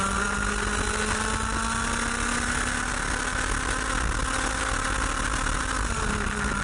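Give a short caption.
Junior IAME X30 125cc two-stroke kart engine heard onboard at racing speed.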